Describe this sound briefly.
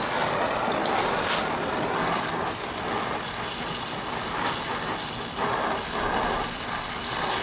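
Oxy-acetylene brazing torch with a small zero tip burning with a steady hiss while a copper refrigerant line on a window air conditioner is brazed. The hiss swells and dips slightly.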